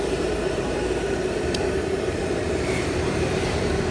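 Batagor fritters deep-frying in a wok of hot oil, a steady sizzle as spoonfuls of tapioca-starch batter are dropped in, with one light click near the middle.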